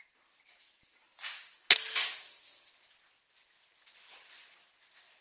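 PCP air rifle firing one shot: a single sharp crack about two seconds in with a short ringing tail, preceded by a softer noise half a second earlier.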